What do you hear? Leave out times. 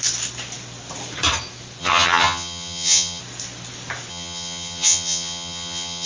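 Irregular clicks, clinks and short scrapes of a metal pot and kitchen utensils being handled during food prep.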